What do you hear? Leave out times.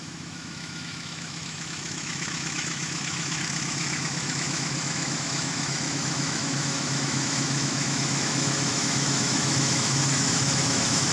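Diesel locomotive hauling a cement freight train, its engine hum growing steadily louder as it approaches.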